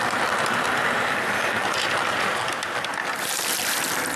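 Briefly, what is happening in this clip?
An OO gauge model train running along the track: a steady whir from the locomotive's motor and wheels, with fine clicking as the wheels pass over rail joints and points.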